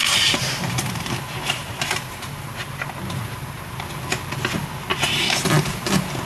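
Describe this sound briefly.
A square sheet of paper rustling and crinkling as hands fold and crease it, in short scattered spells.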